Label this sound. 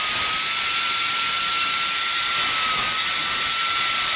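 angle grinder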